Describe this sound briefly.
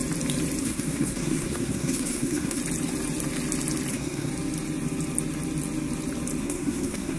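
Mackerel frying in a pan of bubbling oil: a steady sizzle with fine crackling and a few sharp pops.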